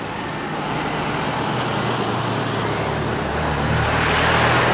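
A motor vehicle going past, its engine and road noise building to a peak about four and a half seconds in and then easing off.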